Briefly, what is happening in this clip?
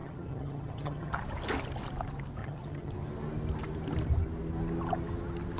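Paddle strokes in the water beside a stand-up paddleboard: quiet splashes and drips, with a few sharp taps scattered through.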